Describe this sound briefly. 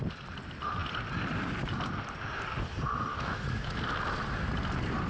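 Wind noise on the camera microphone and tyres rolling fast over a dry dirt track as a Santa Cruz V10 downhill mountain bike descends.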